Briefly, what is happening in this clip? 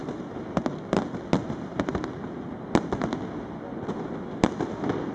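Fireworks display with shells bursting continuously: a rapid, irregular run of sharp bangs and crackling.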